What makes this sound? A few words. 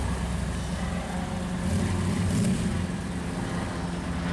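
car engine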